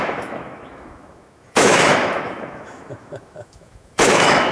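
Faxon Bantam 9mm pistol-caliber carbine firing 50-grain ultralight rounds: two shots about two and a half seconds apart, each report echoing away over a second or so. The echo of a shot fired just before trails off at the start.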